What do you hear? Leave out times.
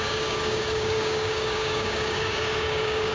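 Airbus A321neo's twin turbofan engines running at idle thrust as the airliner taxis close by: a steady rushing jet noise with a constant whine held on one pitch.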